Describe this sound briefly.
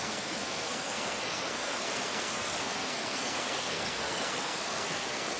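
Mountain stream running high and fast over rocks and small cascades.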